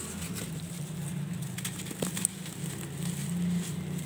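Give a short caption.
A dry sandy chunk crushed in the hand, its grit and powder pouring down with soft crackling and a few sharp clicks. A steady low rumble runs underneath and is louder than the crumbling.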